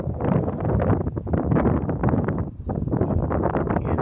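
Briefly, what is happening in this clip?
Wind buffeting the camera microphone.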